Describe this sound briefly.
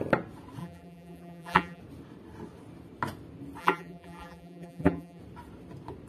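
Kitchen knife cutting peeled potatoes into chunks on a cutting board.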